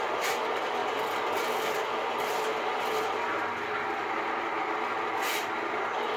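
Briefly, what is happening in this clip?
Ridgid K-60 sectional sewer machine running steadily, its motor spinning 7/8-inch cable into a drain line, with irregular sharp clicks and clanks from the turning cable. The cable is working on a branch line suspected to be clogged with grease.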